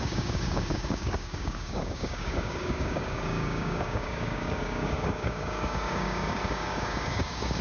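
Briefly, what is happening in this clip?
Volvo Penta GSi V8 sterndrive engine running hard with the boat under way at speed, the wake rushing and wind buffeting the microphone.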